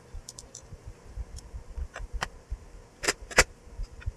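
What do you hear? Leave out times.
Irregular small clicks and taps of a screwdriver and screws on the plastic housing and keypad circuit board of a landline telephone being reassembled, with a few louder knocks as the parts are handled.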